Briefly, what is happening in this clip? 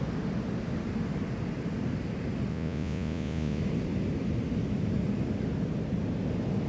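Ocean surf breaking steadily on a sandy beach, mixed with low wind rumble on the microphone.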